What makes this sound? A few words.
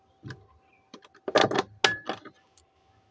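sewing machine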